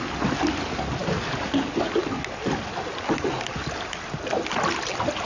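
Water sloshing against the side of a boat, with small scattered splashes and drips as a big fish is held in the water by hand and released.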